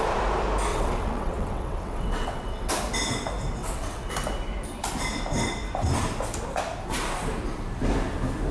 Maisons-Laffitte, France - Maisons-Laffitte station
Maisons-Laffite RER A station, early on the morning. People are going to work in Paris.